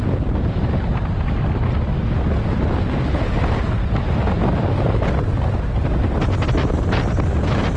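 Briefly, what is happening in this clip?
Motorcycle riding at a steady pace, with heavy wind buffeting the microphone over a low, constant engine rumble.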